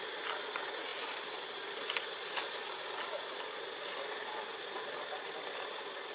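A steady high-pitched insect drone over a faint background hiss, with a few soft ticks.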